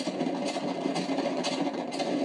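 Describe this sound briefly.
A small motor humming steadily.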